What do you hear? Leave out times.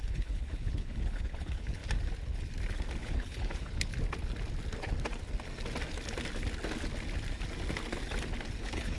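Mountain bike descending rough grassy ground, recorded from the handlebar: wind buffets the microphone over steady tyre rumble and the rattle and clatter of the bike over rocks.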